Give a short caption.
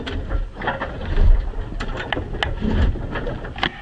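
Uneven low rumble with scattered sharp clicks and knocks, the noises of a small sailboat's cabin.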